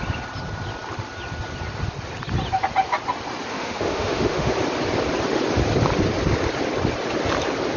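Strong sandstorm wind blowing through trees and buffeting the microphone, getting louder and gustier about three and a half seconds in. About two and a half seconds in, a chicken clucks in a quick run of notes.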